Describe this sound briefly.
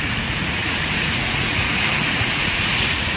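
Small waves breaking and washing up a sandy beach.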